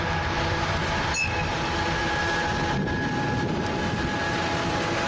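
Two-section 2M62UM diesel freight locomotive passing close under power with hopper wagons, its engines giving a loud, steady drone over the rumble of wheels on rail. A brief click with a short high squeak comes about a second in.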